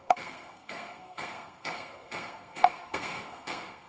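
Meat cleaver scraping the scales off a fish on a chopping board in short, regular strokes, about two a second. Two sharp knocks of the cleaver, the loudest sounds, come about a third of a second in and just before three seconds in.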